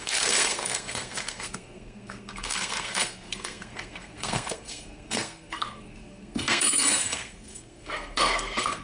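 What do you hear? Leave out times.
Irregular clinks and knocks of a spoon and biscuits against a plate and a glass baking dish, with crinkling of a plastic biscuit wrapper being opened.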